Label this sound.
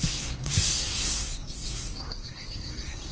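bee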